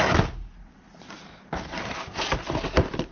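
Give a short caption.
Clear plastic packaging bags crinkling and rustling as they are handled and opened, in irregular bursts.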